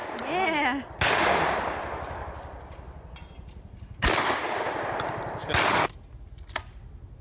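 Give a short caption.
Four shotgun shots at sporting clays, fired as two report pairs.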